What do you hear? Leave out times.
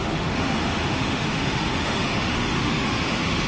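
Train Suite Shiki-shima (JR East E001 series) pulling away from the platform: a steady rolling rumble of the moving train.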